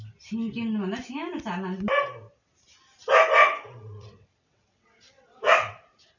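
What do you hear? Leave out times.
A dog barking.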